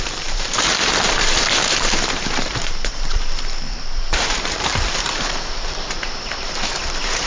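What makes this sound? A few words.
footsteps in leaves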